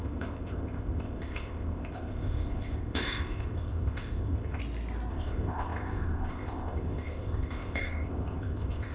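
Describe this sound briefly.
A spoon clinking and scraping against a dish in a run of small, irregular clicks and taps.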